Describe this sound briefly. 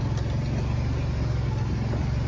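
Kawasaki Brute Force ATV engine running steadily while riding a dirt trail.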